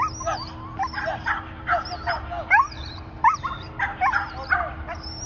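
Small dog yapping excitedly in quick, high-pitched barks, two or three a second and many rising sharply in pitch, while running an agility course at full speed.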